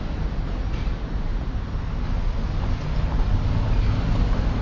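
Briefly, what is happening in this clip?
Road traffic: vehicle engines running and passing on the street.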